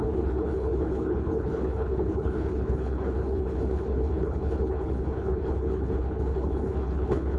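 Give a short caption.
The Dash 8-400's Pratt & Whitney PW150A turboprop engines and propellers drone steadily, heard from inside the cabin while the aircraft taxis at low power.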